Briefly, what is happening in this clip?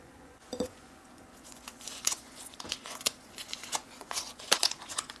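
Paper baking cup being peeled off a baked muffin.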